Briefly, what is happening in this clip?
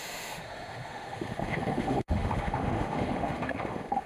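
Scuba regulator breathing underwater.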